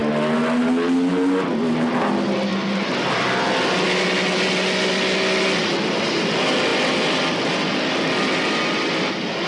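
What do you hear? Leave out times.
Vehicle engine running hard at speed.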